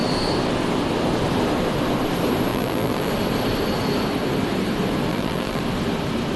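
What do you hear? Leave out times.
Passenger train rolling across a steel truss railway viaduct: a steady rumble of wheels on rail, with thin high-pitched wheel squeals coming and going through the crossing.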